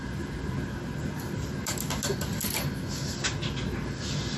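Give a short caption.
Small metal clicks of a hand transfer tool and latch needles on a Brother knitting machine's needle bed as stitches are moved by hand.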